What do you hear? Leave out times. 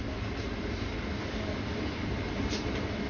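Passenger train running on the track, heard from on board: a steady low rumble from the wheels and running gear.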